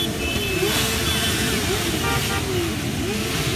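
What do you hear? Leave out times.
A large group of motorcycles riding off together, many engines revving and changing pitch over one another, with a few short horn toots.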